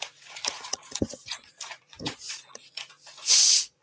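A man sniffling and making short wet nasal noises, then blowing his nose loudly into a tissue about three and a half seconds in.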